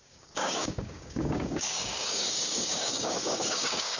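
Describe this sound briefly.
Compressed air hissing from an air-hose blow gun, blowing out debris in bursts: several short blasts.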